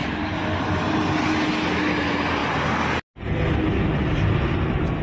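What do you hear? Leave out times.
Highway traffic passing close by.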